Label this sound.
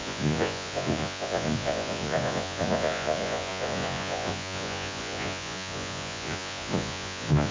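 horse hooves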